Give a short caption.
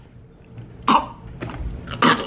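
A man coughing in several short fits while eating a whole dried scorpion body.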